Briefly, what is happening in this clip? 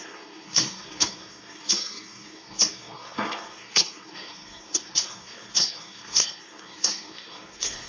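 Two Metal Fusion Beyblade tops, Lightning L-Drago 100HF and Rock Aries ED145B, clacking against each other as they spin in a plastic stadium.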